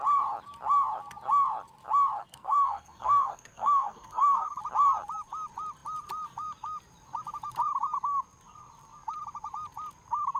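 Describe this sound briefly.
Local zebra dove (perkutut) cooing in bursts of quick repeated notes, with short pauses between the bursts.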